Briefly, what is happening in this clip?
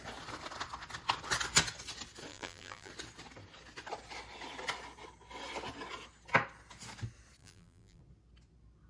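A stack of trading cards being lifted from a cardboard box and handled: soft rubbing and scattered light clicks and taps of cards against each other.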